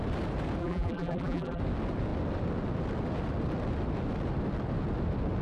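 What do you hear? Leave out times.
Loud, steady rush of wind buffeting the microphone of a camera on a moving road vehicle, with the vehicle's running noise beneath.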